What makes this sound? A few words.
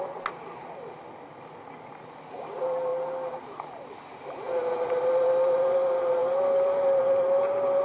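electric bike motor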